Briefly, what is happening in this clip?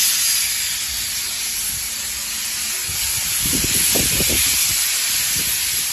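C12 steam locomotive blowing off steam from low at its front end, most likely the cylinder drain cocks.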